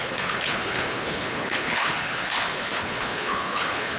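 Ice hockey play in a rink: a string of sharp, irregularly spaced clacks of sticks and puck on the ice and boards, echoing over a steady hiss.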